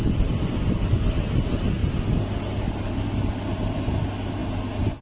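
A fan running steadily, a dense low hum with hiss; it cuts out for an instant near the end.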